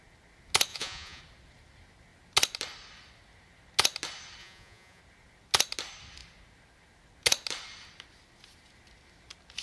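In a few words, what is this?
rifle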